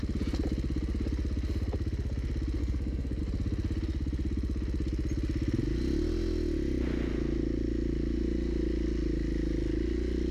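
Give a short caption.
Husqvarna FE four-stroke single-cylinder dirt bike engine running at low trail speed, the revs rising and falling over and over as the throttle is worked.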